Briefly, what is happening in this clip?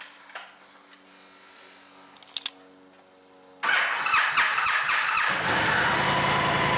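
A few faint clicks.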